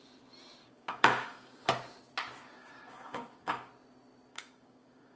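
About seven sharp clicks and light knocks, the loudest about a second in, as an iPhone with a magnetic charging adapter and cable is handled and turned over in the hand.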